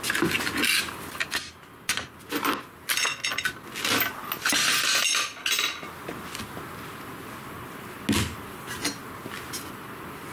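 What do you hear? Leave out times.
Rusty steel drum brake parts clinking and clanking as the assembly is taken apart by hand on a workbench.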